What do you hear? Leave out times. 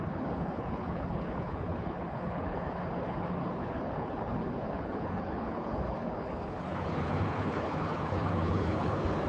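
Steady rumble of jet airliner engines at taxi power.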